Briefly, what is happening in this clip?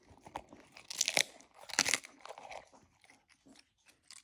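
Siberian husky chewing a dried cod-skin roll.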